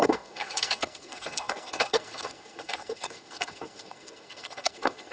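Steel lathe spindle and its stepped pulley being worked by hand into bronze headstock bearings: scattered small clicks and light knocks as the parts are pushed and turned, the sharpest about a second in and about five seconds in.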